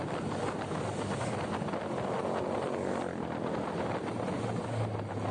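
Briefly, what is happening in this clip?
Steady wind and road noise of a vehicle on the move, with a low, even engine hum underneath.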